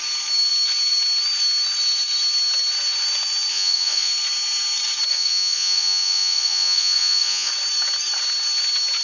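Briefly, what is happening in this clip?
Shop vacuum running steadily with a high whine, its hose sucking up dirt and leaf litter from a vehicle's floor.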